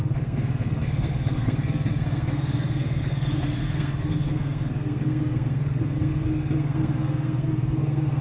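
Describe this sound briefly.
Motorbike engine running steadily under way, with road noise.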